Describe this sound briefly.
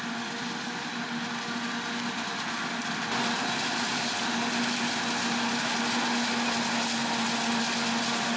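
Claas Jaguar forage harvester and John Deere tractors running steadily under load as maize is chopped and blown into a trailer running alongside, a loud, even machine noise with a held engine hum.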